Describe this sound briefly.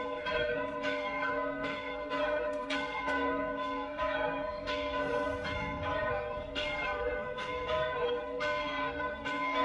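The church tower's bells ringing together in a full peal (plenum), their strokes overlapping without pause over a steady bed of ringing tones, rung before morning mass.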